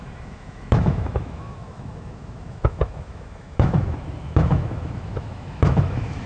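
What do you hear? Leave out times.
Aerial firework shells bursting in a display: about fifteen sharp booms at irregular intervals, each trailing a low rumbling echo.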